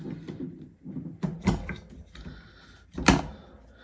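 Handling noise from a repeating crossbow being assembled: the plastic and metal stock and limb assembly knocking and clicking as they are pushed together. There are a few light clicks about one and a half to two seconds in, and a sharper knock about three seconds in.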